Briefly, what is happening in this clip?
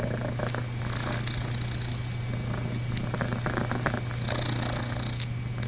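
Kitten purring steadily at close range while it kneads, with soft rustling and scratching from its paws working the cloth.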